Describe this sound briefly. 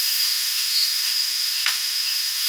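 Steady high trilling of night insects, crickets, over the even hiss of a lit portable butane stove burner.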